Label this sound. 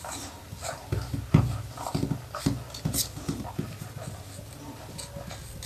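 puppies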